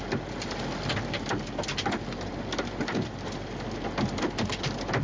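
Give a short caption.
Heavy thunderstorm rain mixed with hail, falling hard: a steady loud hiss with constant sharp taps of drops and hailstones striking.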